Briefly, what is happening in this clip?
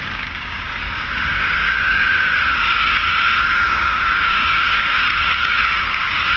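Wind rushing over a helmet camera's microphone as a skydiver flies the parachute in to land.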